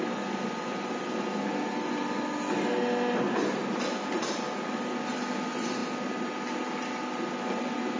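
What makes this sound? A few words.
hydraulic press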